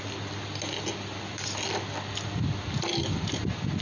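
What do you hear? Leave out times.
Metal spoon and fork clinking and scraping against a tray while cutting a fried egg, a series of light clicks.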